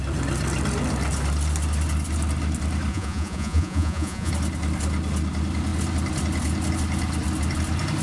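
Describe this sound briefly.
Ford flathead V8 engine of a Universal (Bren) Carrier running at low revs, with small changes in engine speed a few times.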